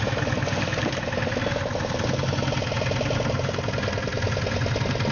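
Fishing boat's engine idling with a steady, even beat, and a single knock about a second in.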